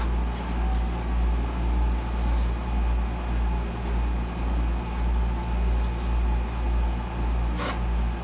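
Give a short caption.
Air conditioner running at full blast: a steady low hum that throbs evenly.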